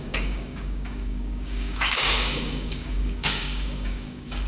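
A Precihole SX200 Minerva break-barrel spring-piston air rifle is loaded by hand. A light click comes as the pellet goes into the breech. About one and a half seconds in, the barrel snaps shut with a loud sharp clack, and a shorter sharp click follows a little over a second later.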